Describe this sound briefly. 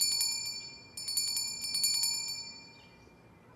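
Small brass hand bell shaken in two quick rapid runs of rings that die away, the signal for the dog to do its business.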